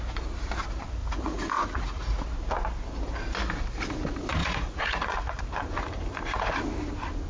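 Scattered light clicks and taps of a Flysky FS-ST8 radio-control transmitter's plastic case being handled and opened up, with a denser run of clicks around the middle.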